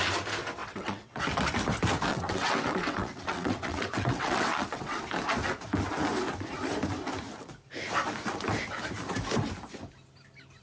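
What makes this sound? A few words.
dog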